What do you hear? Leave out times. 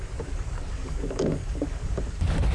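Wind rumbling on the microphone over small water splashes and ticks around a kayak while a bass is being reeled in.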